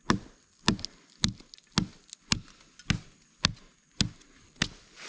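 Hatchet chopping a small live limb off a standing tree: about ten sharp strikes of the blade into the wood, evenly paced at about two a second, until the limb breaks away. A softer, steady hiss follows near the end.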